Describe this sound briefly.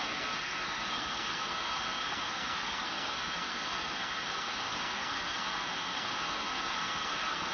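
Helicopter engine and rotor noise, a steady hiss with a few constant high whining tones that neither rise nor fall.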